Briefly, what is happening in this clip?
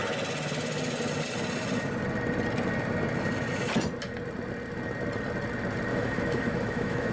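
Bowl gouge cutting a large maple bowl blank spinning on a wood lathe: a steady scraping, rasping cut with shavings flying, made aggressively with the tool rest set too low.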